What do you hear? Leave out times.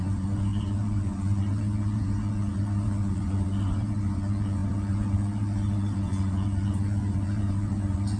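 A steady low mechanical hum that keeps an even level, with a few faint ticks.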